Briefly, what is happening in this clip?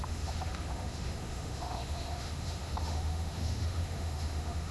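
Scattered faint, short bird calls, fowl-like, over a steady low rumble.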